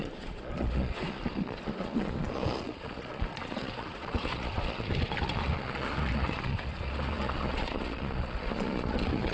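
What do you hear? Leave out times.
Mountain bike rolling fast down rocky, rooty dirt singletrack: a steady rush of tyre noise broken by frequent short clicks and rattles as the bike goes over roots and rocks.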